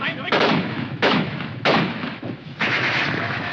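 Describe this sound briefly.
Battle gunfire from an old war-film soundtrack.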